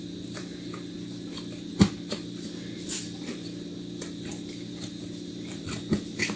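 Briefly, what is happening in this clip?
A plastic lid being pressed down around the rim of a stainless steel mixing bowl: scattered soft clicks and snaps.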